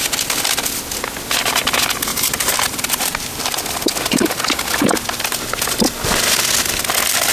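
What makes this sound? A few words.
foil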